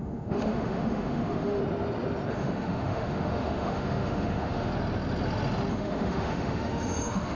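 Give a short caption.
Busy street traffic: a diesel delivery truck and the Lamborghini Gallardo LP570-4 Superleggera's V10 engine running at low speed.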